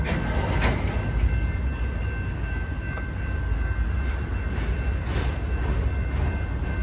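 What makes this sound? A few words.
freight train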